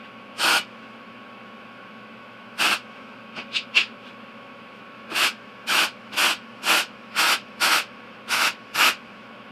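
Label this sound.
welder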